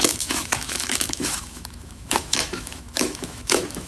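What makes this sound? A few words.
slime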